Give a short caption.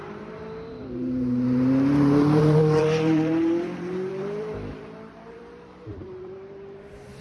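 McLaren supercars' twin-turbo V8 engines accelerating hard up a hill climb, several runs one after another. Each run's pitch climbs in steps, dropping briefly at each upshift, and swells loud as the car nears and passes.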